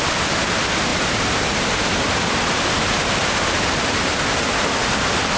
Unnamed Road, Plitvički Ljeskovac, Croatie - Plitvice Lake
Water falls, Plitvice Lakes, Croatia, Zoom H6